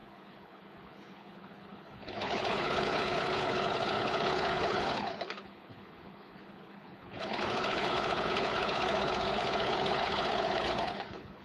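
Sewing machine stitching a zigzag pico (rolled) hem along a saree edge with a rolled-hem foot. It runs in two spells of about three seconds each, stopping briefly between them.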